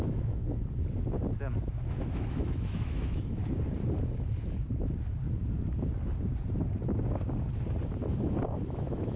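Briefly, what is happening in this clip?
Strong wind buffeting the microphone in a constant low rumble, over surf breaking and splashing irregularly against a rocky shore.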